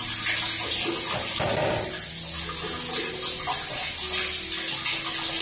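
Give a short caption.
Water spraying from a handheld bidet sprayer and splashing.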